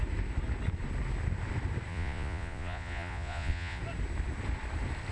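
Wind buffeting the microphone on a sailboat under way at sea: a steady, loud low rumble. Faint distant voices come in about two and a half seconds in.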